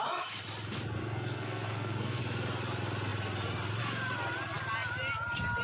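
A motorbike engine running steadily at a constant note while the bike rides along, joined about three and a half seconds in by a steady high tone.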